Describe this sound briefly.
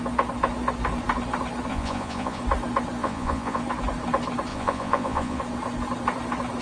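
Vibrating exercise plate running under a standing user: a steady motor hum with fast, irregular clicking and rattling.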